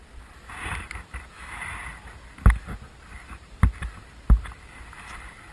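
Sliding downhill over snow: a hiss of snow under the skis or board about half a second in, then three sharp thumps, about a second apart, near the middle and end.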